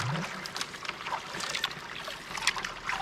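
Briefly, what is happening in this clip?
Canoe being paddled through calm water: faint, irregular splashes and drips from the paddle, with water lapping at the hull.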